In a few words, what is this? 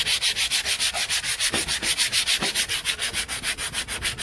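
sandpaper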